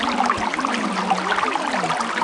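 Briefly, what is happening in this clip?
Steady trickling, flowing water like a small stream, full of tiny splashes, with a low wavering tone underneath.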